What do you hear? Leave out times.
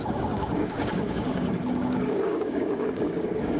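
Police car driving fast on a highway: steady engine and road noise heard from inside the car.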